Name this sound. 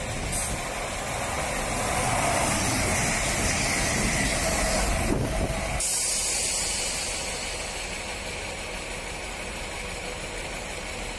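diesel train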